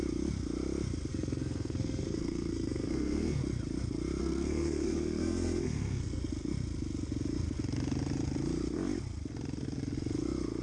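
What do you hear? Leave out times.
Dirt bike engine heard from on board the bike, its pitch rising and falling again and again as the throttle is opened and closed over a muddy trail.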